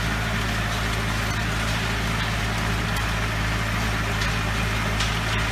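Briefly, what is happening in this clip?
Antonio Carraro TRX 9900 compact tractor's engine running steadily with a deep, even hum as it drives a rear-mounted rotavator tilling soil.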